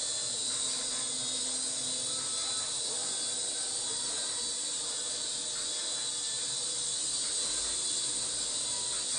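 Micro RC helicopter in flight: its small electric motors and coaxial rotors make a steady, even whirr.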